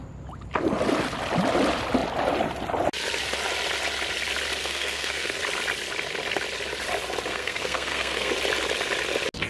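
Squid frying in hot oil in a metal pot: a steady crackling sizzle that starts about half a second in and cuts off shortly before the end.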